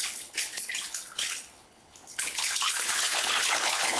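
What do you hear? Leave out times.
Baby slapping the bathwater with both hands in a plastic baby tub.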